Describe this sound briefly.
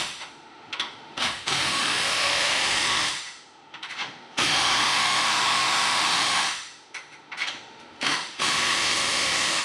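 Cordless impact wrench running in several bursts, tightening the nuts of exhaust pipe clamps under a truck.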